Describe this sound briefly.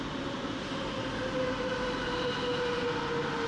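Madrid Metro Series 8400 train pulling into an underground station. Its wheels rumble steadily on the rails, and a motor whine falls slowly in pitch as the train slows along the platform.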